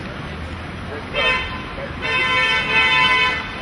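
A car horn honking in street traffic: one short toot, then a longer honk of about a second and a half.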